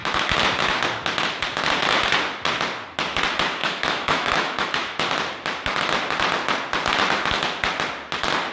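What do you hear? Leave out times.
A hanging string of firecrackers going off in a rapid, continuous crackle of sharp bangs.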